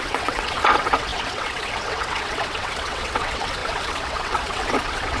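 Shallow creek water trickling and flowing steadily, with one brief knock about a second in.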